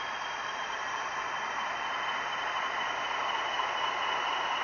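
Model locomotive running under power on the shelves' rolling road: a steady high whine over a hiss, getting slightly louder.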